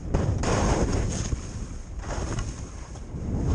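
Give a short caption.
Skis carving turns on snow.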